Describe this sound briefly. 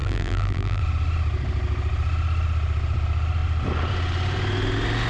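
Motorcycle engine running while under way. The engine note rises and falls a few times.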